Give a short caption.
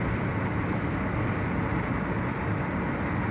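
Steady road and engine noise heard inside the cabin of a vehicle cruising on a motorway, an even rumble and hiss with no change in pace.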